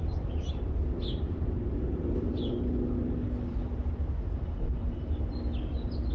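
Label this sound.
bird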